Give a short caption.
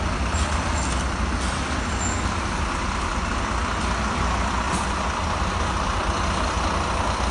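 Diesel engine of a double-decker bus idling with a steady low rumble.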